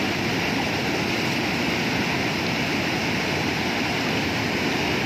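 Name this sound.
weir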